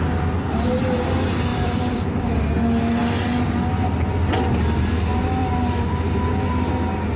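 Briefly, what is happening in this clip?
Diesel engines of a Caterpillar excavator and bulldozer running steadily under work, a low rumble with whining tones that shift slightly in pitch.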